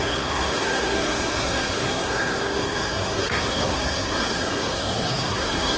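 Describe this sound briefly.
Robot vacuum cleaner running with a steady whir.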